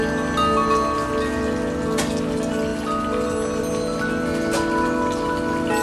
Soundscapes > Urban
Wind Chime Symphony
The sound of dozens of wind chimes on a windy day outside the Northwest Nature Shop in Ashland, OR. This includes their set of giant chimes that are over 10 feet tall. This is purely the wind with no human intervention! One of my favorite sounds on the planet.
bells, chimes, echo, windchimes